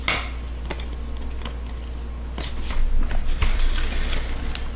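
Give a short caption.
Trading cards being handled and shuffled by hand: a string of sharp clicks as card stock snaps and taps against card stock, with short stretches of rustling as cards slide over each other.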